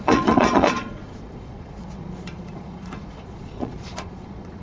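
Metal hand tool clinking against a rusty brake rotor and hub. A quick cluster of sharp clinks comes in the first second, then two light ticks near the end.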